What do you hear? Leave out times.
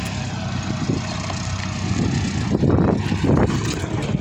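JCB backhoe loader's diesel engine running steadily, a constant low drone, with a few short knocks over it.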